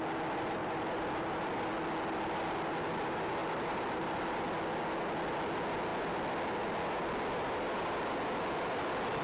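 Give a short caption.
Twin electric motors and propellers of a 1/12-scale Parkzone Mosquito RC plane running steadily in flight, heard through the onboard cockpit camera.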